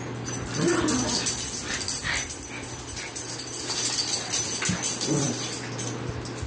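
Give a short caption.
Small dogs wrestling in play, with short vocal sounds from the dogs and bursts of high jingling, most likely their collar tags. It comes in three lively bouts with quieter spells between them.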